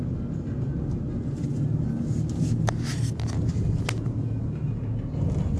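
Steady low rumble of a moving road vehicle heard from inside, engine and tyre noise, with a few sharp clicks around the middle.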